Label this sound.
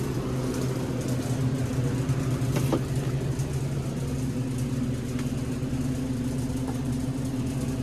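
refrigeration unit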